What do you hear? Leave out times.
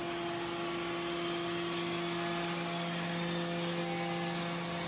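Hydraulic metal chip briquetting press running: a steady hum from its hydraulic drive as the ram compresses metal chips in the die.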